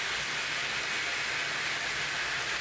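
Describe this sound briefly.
A loud, steady hiss of even noise, strongest in the upper-middle range, that does not change at all.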